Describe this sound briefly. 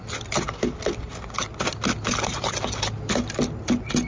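Knife blade clicking and scraping against a stainless steel dog bowl as chunks of canned dog-food loaf are chopped and stirred into kibble.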